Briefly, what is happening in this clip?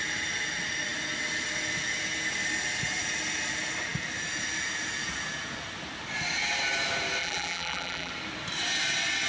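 Wood-shavings conveyor and baling machinery running with a steady mechanical whine and high squealing tones.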